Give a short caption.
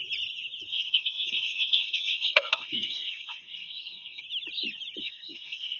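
A large flock of baby chicks peeping without a break, a dense chorus of high-pitched cheeps.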